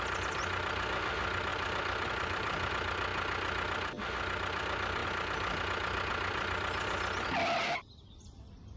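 Steady tractor engine running sound, as dubbed over a toy tractor, with a brief dip in the middle; it cuts off about seven and a half seconds in.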